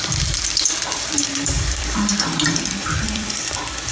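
A battered roll frying in shallow oil in a stainless steel pan: steady sizzling with many small crackling pops.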